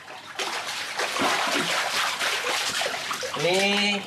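Water splashing and sloshing in a shallow concrete fish pond as a hand stirs and scoops through it.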